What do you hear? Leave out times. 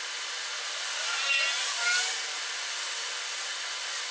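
Welding torch hissing steadily while a bead is run with filler rod, with a few short chirps and crackles over the hiss.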